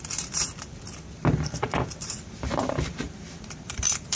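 A few separate small metal clicks and clinks as the nuts and washer on the threaded steel barrel of an inductive auto bed level sensor are handled and fitted; the two sharpest come near the end.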